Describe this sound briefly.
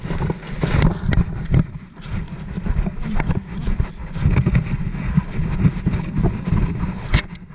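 Wind buffeting the microphone: a low rumble that rises and falls in gusts, with scattered short clicks and knocks throughout.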